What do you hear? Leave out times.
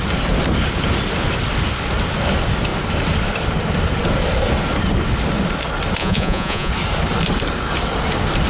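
Wind rushing over the microphone while riding a bicycle, a steady low rumble.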